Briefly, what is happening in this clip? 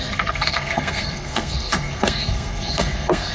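Irregular clicks, knocks and scrapes of a plastering trowel against a mortar board, bucket and lath-covered wall as wet mortar is scooped and spread, over a steady low hum.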